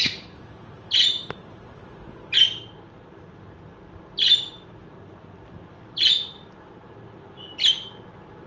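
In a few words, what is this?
parrot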